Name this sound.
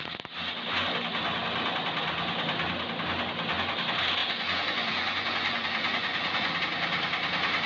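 truck engine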